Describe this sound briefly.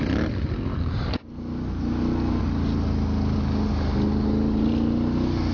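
ATV engine, the Can-Am Renegade 1000 XXC's V-twin, running and revving on the move, its pitch rising and falling with the throttle.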